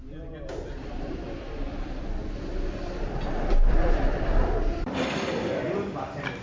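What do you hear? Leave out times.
Indistinct voices and work noise over a steady low rumble.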